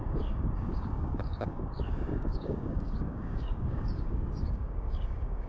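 A small bird chirping over and over, short falling chirps about twice a second, over a steady low rumble of wind on the microphone.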